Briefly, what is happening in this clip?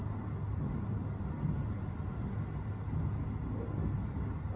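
Rapid Marine Liner electric train running at speed, heard from inside the passenger car: a steady rumble of wheels on rail.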